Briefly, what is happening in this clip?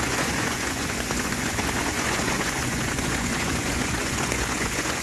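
Heavy downpour: rain falling in a steady, even hiss.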